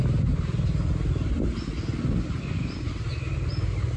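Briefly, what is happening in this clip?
A steady low rumble throughout.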